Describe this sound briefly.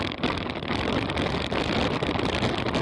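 Wind buffeting the microphone and the rattling and tyre noise of a mountain bike riding fast over a rough forest trail, a dense rushing noise full of small knocks.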